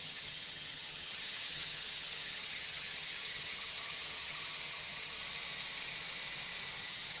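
A loud, steady, high-pitched hiss that cuts off abruptly near the end.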